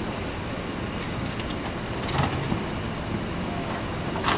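Steady road-traffic noise, with two short rustles of plastic sheeting being unfolded, about two and a half and four and a half seconds in.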